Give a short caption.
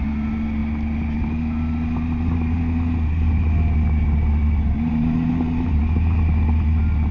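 Triumph Tiger 800 XCA's three-cylinder engine pulling away.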